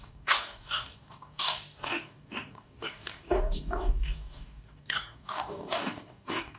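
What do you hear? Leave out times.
Close-miked biting and chewing of crunchy corn-puff snacks: sharp, irregular crunches with short pauses between bites.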